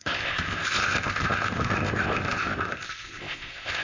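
Bikepacking bike rolling over a rough stony dirt track: tyres crunching on loose stones and the bike rattling, with many small clicks. It starts abruptly about a third of a second in.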